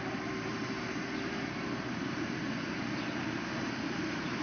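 Compact tractor's engine running steadily under load as it tows a single-wide mobile home.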